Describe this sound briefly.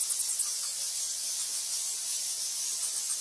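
A bat colony chittering and squeaking en masse, heard as a steady high hiss.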